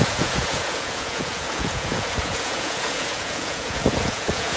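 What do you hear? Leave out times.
Sailing yacht under sail at about 10 to 12 knots, water rushing and hissing along the hull in the bow wave, with wind buffeting the microphone. Louder in the first part with a couple of thumps.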